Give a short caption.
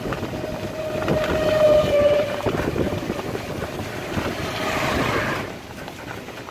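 Steady running noise of an open-sided motor vehicle on the move.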